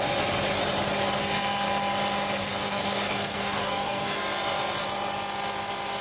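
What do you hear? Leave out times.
Table saw crosscutting a dry black locust limb.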